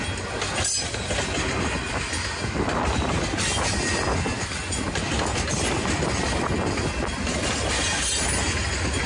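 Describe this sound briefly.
Freight train of empty grain cars rolling past: a steady rumble with irregular sharp clicks and clunks from the wheels over the rail joints.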